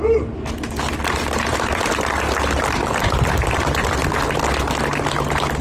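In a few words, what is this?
crowd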